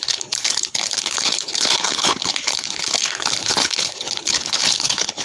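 Foil wrapper of a Panini Mosaic basketball card pack being crinkled and torn open by hand. It makes a dense crackling rustle that is loudest in the middle and stops at the end.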